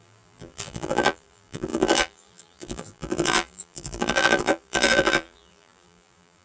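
Small hammer tapping a painted metal toy propeller flat against a steel bench-vise anvil, in five quick runs of light, rapid metal-on-metal taps that build in loudness.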